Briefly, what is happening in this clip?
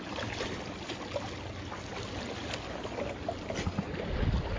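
Small waves lapping against a rocky lakeshore, with a few light clicks.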